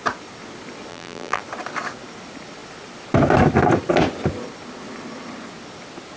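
A few faint clicks, then a quick run of knocks and thuds about three seconds in, from the new window frame being handled and shifted in its opening.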